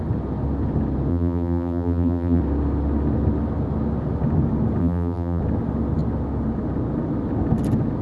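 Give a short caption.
VW Golf 6 GTI Edition 35's 2.0-litre turbocharged four-cylinder and tyres heard from inside the cabin while driving: a steady engine hum with road noise.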